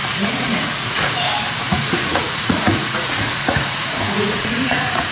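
Grated carrot going into a pot of frying sausage: a steady sizzle, with scraping and light knocks from about two seconds in as a wooden spatula pushes the carrot off a plastic tub and taps against the tub and pot.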